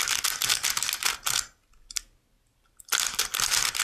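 Plastic 3x3 speedcube being turned quickly by hand, its layers clicking and clacking in fast runs. There are two runs of turning with a pause of about a second between them.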